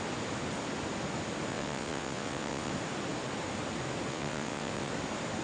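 Steady, even rushing noise outdoors, with a faint steady high-pitched tone running through it.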